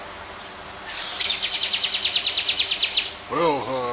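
A bird trilling: a rapid, even run of high chirps, about ten a second, lasting about two seconds. A man's voice starts near the end.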